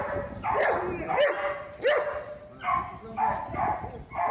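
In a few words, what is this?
dog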